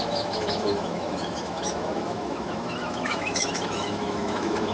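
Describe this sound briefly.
Small wooden pieces of a plywood jig tapping and clicking as they are handled and fitted by hand.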